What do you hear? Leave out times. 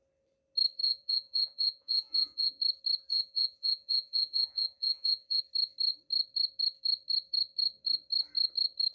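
Cricket chirping.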